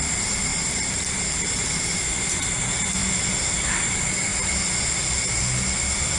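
Steady night ambience: a constant high-pitched drone of night insects over a low, even rumble.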